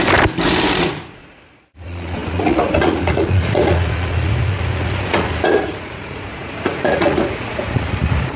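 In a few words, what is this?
impact wrench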